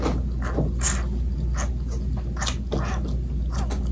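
Close-miked chewing of spaghetti and cheese-stuffed meatball: wet mouth smacks and clicks, several a second, irregular.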